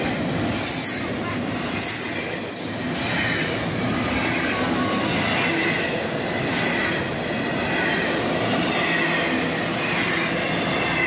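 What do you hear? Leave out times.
Intermodal freight train of double-stacked containers and trailers on well cars rolling past close by: a loud, steady rumble of wheels on rail, with wavering high-pitched wheel squeal over it.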